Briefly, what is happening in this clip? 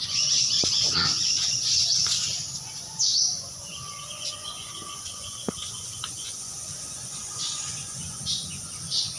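Pigs rustling through dry leaves and sticks on a dirt floor.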